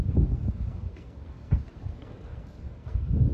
Soundscapes > Nature
AMBPark ambience park day DOI FCS2
an afternoon in the park